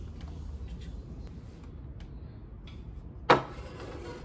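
A few light taps as baking tools are set out, then, about three and a half seconds in, a loaf pan is put down on the table with one loud knock that rings briefly. A steady low rumble runs underneath.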